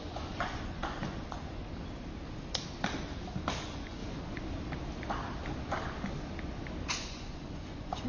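Table tennis ball clicking: sharp, irregular clicks as the ball hits the table and the bats, the loudest about seven seconds in as a rally starts.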